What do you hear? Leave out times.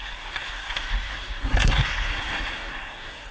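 Ice hockey skates scraping and gliding on the ice, heard close on a helmet-mounted microphone.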